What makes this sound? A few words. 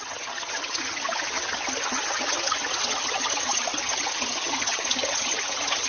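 water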